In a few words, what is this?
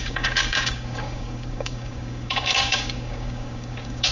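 hand tools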